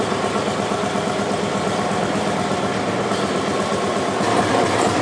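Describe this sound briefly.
Lanz Bulldog 1506's single-cylinder two-stroke hot-bulb engine running steadily at idle with an even, rapid beat.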